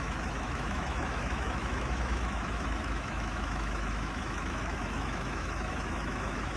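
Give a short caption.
Mercedes-Benz Sprinter 314 CDI's four-cylinder diesel engine idling steadily.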